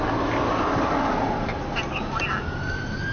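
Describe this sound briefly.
Emergency vehicle siren in a slow wail.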